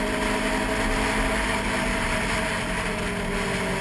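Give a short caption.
Can-Am Renegade 800 XXC ATV's V-twin engine running under throttle.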